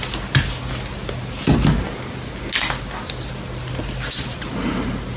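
A handful of short, sharp clicks about a second apart in a quiet small room: desk-top handling of multimeter test probes and a marker pen as the test result is marked down.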